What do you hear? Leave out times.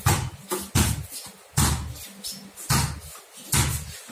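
Basketballs bouncing on a paved patio and banging against a wooden-plank backboard: a dozen or more uneven, separate thuds.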